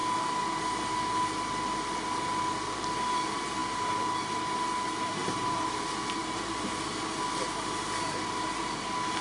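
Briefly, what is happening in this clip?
Diamond wire saw cutting through the bridge body, a steady mechanical run with a steady whine.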